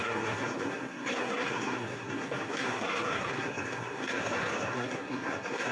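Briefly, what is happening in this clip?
Offset printing press running.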